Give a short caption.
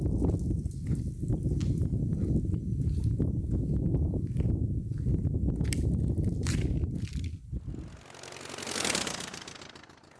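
Wind rumbling on a handheld camera's microphone, with footsteps and small knocks as the camera is carried along a roadside.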